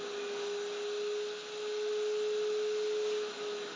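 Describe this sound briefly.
Canister vacuum cleaner running with a steady, loud motor whine, its level swelling and dipping as the upholstery nozzle is worked over fabric sofa cushions.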